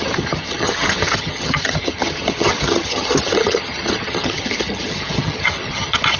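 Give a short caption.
Knife cutting and coring a green bell pepper on a wooden cutting board: irregular crisp snaps and tearing of the pepper's flesh, with a few sharper clicks.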